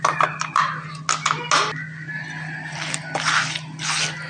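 A hand squishing and mixing soft, creamy batter and yogurt in a glazed clay bowl: a few sharp wet smacks and clicks in the first two seconds, then squelching swishes.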